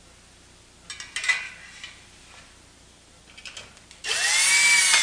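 Metal clinking and rattling as a brass door edge guard is fitted over the door edge, then a cordless drill/driver runs for about a second and a half near the end, driving a screw through the guard into the door. Its motor whine rises as it starts and drops as it stops.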